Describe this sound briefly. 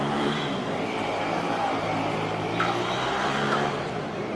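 A motor vehicle's engine running.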